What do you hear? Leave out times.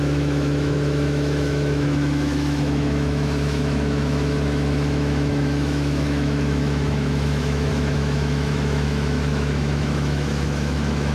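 Outboard motor of a small boat running steadily under way, a constant drone whose pitch wavers slightly now and then.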